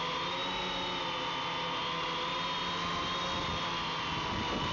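Electric motors and propellers of a multirotor octocopter whining steadily in flight, the pitch wavering slightly, then starting to fall at the very end as the motors spin down.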